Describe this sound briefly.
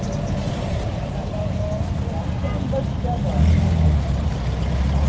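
Classic cars driving slowly past one after another, their engines running, with people talking in the background.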